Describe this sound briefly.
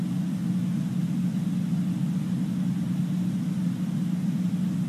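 Steady low hum of room tone with a faint hiss above it, unchanging throughout.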